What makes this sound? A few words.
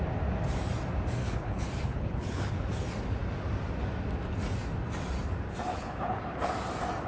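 spray can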